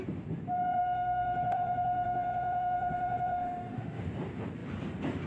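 Commuter train coach running with a steady rumble. About half a second in, the train's horn sounds one long, steady note for about three seconds.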